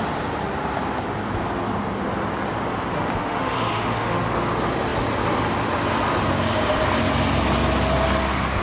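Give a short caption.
Road traffic noise.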